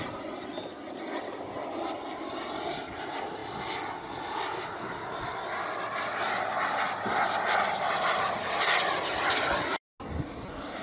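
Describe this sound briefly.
Radio-controlled scale model L-39 Albatros jet flying past with a steady engine whine.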